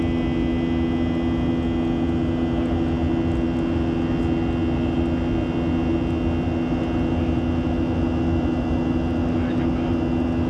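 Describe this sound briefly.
Cabin noise of a Boeing 737-800 climbing after takeoff, heard inside the cabin: the CFM56-7B turbofans run at climb power as a loud, steady rumble with several steady whining tones over it.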